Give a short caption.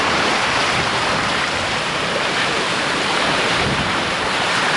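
Swollen river in flood rushing and churning against stone bridge walls: a steady, loud wash of fast, turbulent water.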